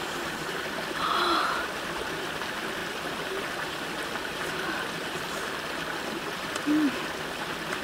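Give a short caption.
Steady rush of a stream running over rocks, with a few short, low tones rising above it now and then.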